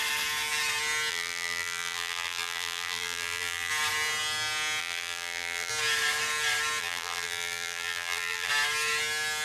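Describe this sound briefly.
Braun Series 5 5018s electric shaver running as it is drawn over the neck and jaw: a steady buzz whose pitch wavers slightly as the head moves over the skin, with a hiss above it.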